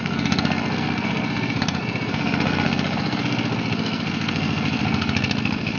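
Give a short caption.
Single-cylinder diesel engine of a xe công nông two-wheel tractor, running steadily as it pulls its trailer, with a fast, even chugging beat.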